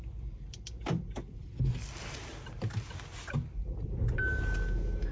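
A few sharp clicks in the car cabin, then the Geely Atlas Pro's engine starting about four seconds in and settling into a low idle hum. A single steady beep sounds for about a second near the end.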